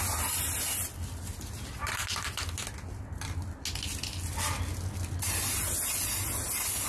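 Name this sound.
spray paint can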